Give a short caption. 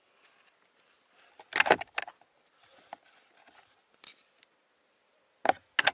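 Plastic storage compartment in a car's interior being handled.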